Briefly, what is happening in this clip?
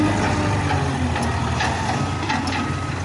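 Wheel loader's diesel engine running, its pitch rising and falling again and again as it is revved while driving and working the bucket.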